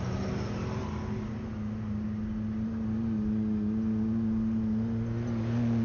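Side-by-side UTV engine running steadily while driving on a gravel road, a constant drone whose pitch creeps up slightly in the second half.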